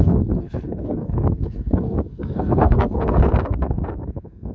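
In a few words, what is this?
wind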